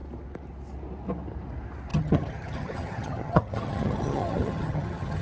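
A hydrofoil surfboard and its rider hitting flat water with one sharp smack about three and a half seconds in, followed by splashing and churning water. This is a failed dock start that ends in a fall.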